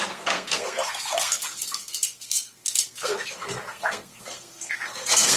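Water splashing in a bathtub as a handful of metal spoons are washed by hand, the spoons clinking against each other, with a louder splash near the end.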